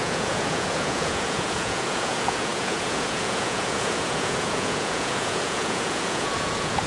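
Steady rush of white water pouring over the Curragower Falls rapids on the River Shannon.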